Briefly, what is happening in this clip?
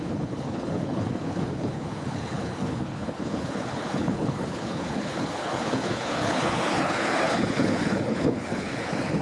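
Sea surf breaking and washing in over a rocky shore, with wind buffeting the microphone.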